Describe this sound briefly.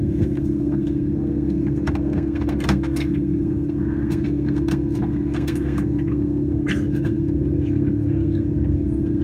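Steady machine hum with one strong low tone, heard from inside a Saab 340B+ cabin while the near propeller stands still.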